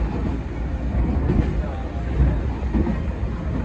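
Sangi Railway 801-series (ex-Seibu 701-series) electric train running at speed, heard from just behind the driver's cab as a steady low rumble of wheels, motors and rails.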